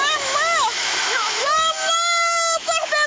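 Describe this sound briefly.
Rushing floodwater flowing through a street.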